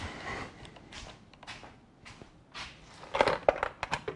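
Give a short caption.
Scattered knocks, clicks and clatters of tools and objects being handled, picked up and set down on a hard surface, coming in bursts.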